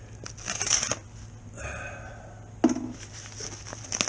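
Padded paper mailer envelopes crinkling and rustling as they are handled, in irregular bursts, with a short knock about three seconds in.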